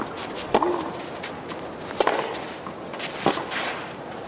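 Tennis rally: three sharp racket strikes on the ball about a second and a half apart, with fainter knocks between them, over a steady background hiss.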